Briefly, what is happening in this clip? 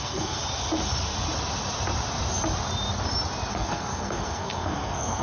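Steady high-pitched insect chorus with a fine pulsing buzz, over soft, fairly regular knocks of footsteps on a wooden boardwalk.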